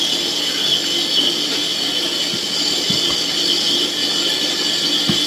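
Steady high-pitched background drone, with a few faint soft knocks.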